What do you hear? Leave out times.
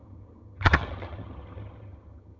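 Aerial firework shells bursting in a series of sharp bangs, each trailing off in an echo.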